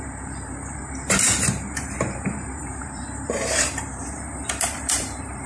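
A metal ladle clicking and knocking lightly against a steel pot of batter as it is stirred, a handful of short knocks with the loudest about one and a half seconds in, over a steady faint hiss.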